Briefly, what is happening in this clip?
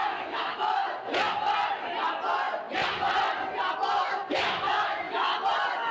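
A crowd of men chanting and shouting loudly together over a steady rhythm of sharp hand slaps on chests: Shia mourners performing matam.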